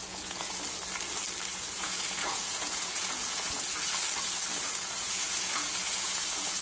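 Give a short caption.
Chopped tomato, onion, green chilli and curry leaves sizzling in hot oil in an iron kadai, with the tomato freshly added to the softened onions. A wooden spatula stirs through them, making scattered scrapes and taps against the pan.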